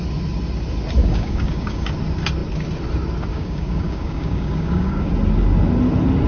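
A semi-truck's diesel engine runs at idle, heard inside the cab, with a few sharp clicks from the seatbelt being pulled across and buckled. About four and a half seconds in, the engine note rises steadily as the truck pulls forward at a crawl.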